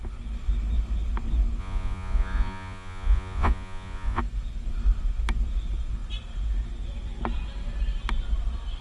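Wind buffeting the microphone in a steady, fluctuating low rumble, with about six sharp clicks and taps of hands and a wristwatch knocking against the steel bars of a lattice tower while climbing.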